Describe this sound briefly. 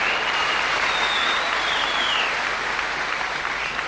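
Audience applauding.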